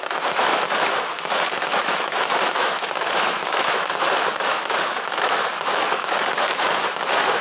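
A long string of firecrackers going off as a fast, continuous crackle of sharp pops, cutting in suddenly.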